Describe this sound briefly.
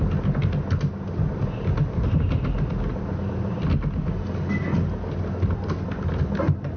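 Computer keyboard typing, keys clicking irregularly, over a steady low hum.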